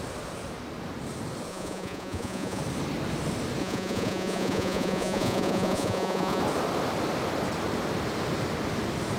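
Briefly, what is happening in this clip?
Pacific surf breaking and washing up a steep beach.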